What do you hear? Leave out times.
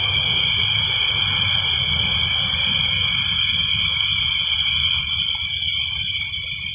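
Crickets trilling steadily in a night chorus, two continuous high trills layered with fainter pulsing ones above them.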